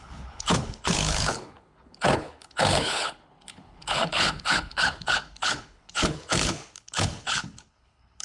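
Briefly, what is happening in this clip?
Milwaukee Fuel cordless impact driver driving screws through a door jamb.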